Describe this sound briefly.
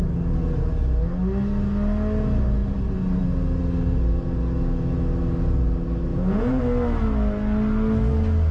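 Race-prepared Honda Civic VTi's 1.6-litre four-cylinder engine heard from inside the stripped, caged cabin.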